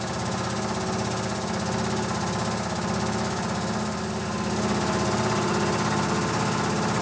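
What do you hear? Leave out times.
Electric sieve shaker running with a clamped stack of soil sieves, a steady mechanical rattle and hum as it shakes a soil sample through the stack for a particle-size (sieving) analysis.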